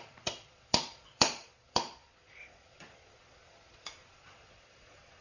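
Sharp knocks on a small bowl, tapped upside down to shake lemon zest out of it: five loud knocks in the first two seconds, about two a second, then a few fainter ones.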